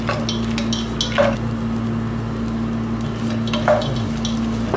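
Wooden spatula stirring and tossing poha (flattened rice) with peanuts in a nonstick pot, giving irregular short scrapes and knocks against the pan, the loudest about one and a half seconds in and about four seconds in. A steady low hum and faint hiss run underneath.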